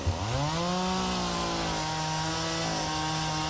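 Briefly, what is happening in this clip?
Two-stroke chainsaw cutting Canary Island date palm fronds.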